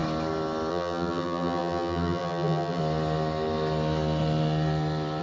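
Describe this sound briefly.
Puch moped's small two-stroke engine running at steady high revs, holding an even pitch.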